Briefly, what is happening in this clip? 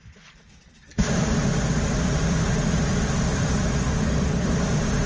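Hot air balloon's propane burner firing during the landing approach.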